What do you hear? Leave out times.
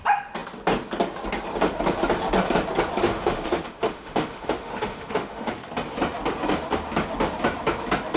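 Weilan BabyAlpha robot dog walking: its leg servos whir, with a quick, regular ticking of steps.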